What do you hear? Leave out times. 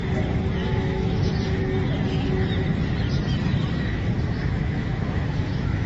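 Outdoor ambience: faint, scattered bird chirps and short calls over a steady low background noise.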